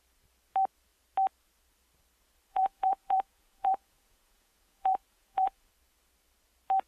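Key-press beeps of an LG Voyager VX10000 phone as its keypad is pressed to move through the menus: nine short beeps, all at the same pitch, at irregular intervals, with a cluster of three quick ones about two and a half seconds in.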